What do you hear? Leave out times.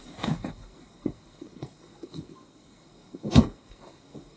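Irregular footsteps and scuffs on a dirt and leaf-litter path.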